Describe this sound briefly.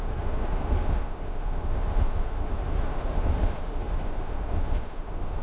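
Steady road noise inside a camper van's cab cruising at about 44 mph: a constant deep rumble of tyres and engine with a duller hiss above it.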